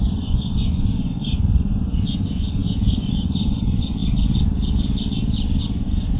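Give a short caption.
Forest ambience: a high, rapidly pulsing chirping chorus that comes and goes, over a steady low rumble.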